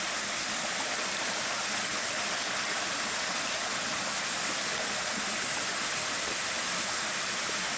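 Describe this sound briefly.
Steady rushing of a rocky mountain river flowing between boulders.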